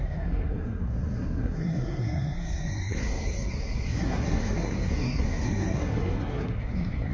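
Airflow buffeting the camera microphone in flight on a paraglider, a steady heavy rumble. Over it runs a thin, high whistle that wavers up and down in pitch.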